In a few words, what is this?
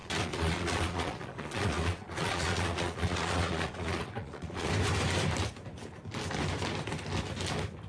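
bedding rustling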